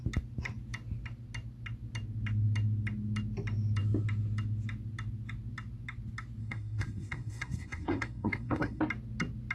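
Seth Thomas Fieldston-IW mantel clock's pendulum movement ticking steadily, heard up close, about four ticks a second. A few louder clicks come near the end.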